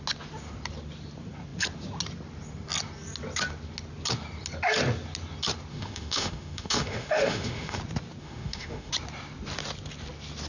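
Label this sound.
ferro rod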